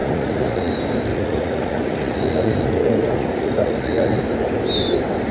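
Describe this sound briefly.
Insects trilling steadily on one high note, with a couple of short, higher chirps over a steady background haze.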